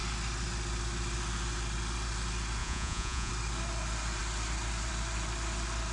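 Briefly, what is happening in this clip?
Mobile trailer concrete mixer pump running steadily, its engine note even and unchanging.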